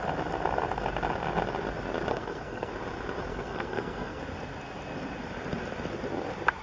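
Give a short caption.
Canon SX50 camera's zoom motor whirring as the lens zooms out, over a steady background hum.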